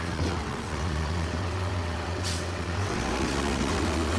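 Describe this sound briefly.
Peterbilt 320 front-loader garbage truck backing up.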